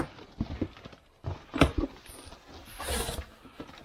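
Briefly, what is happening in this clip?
Cardboard box being handled and opened by hand: irregular knocks and taps on the cardboard.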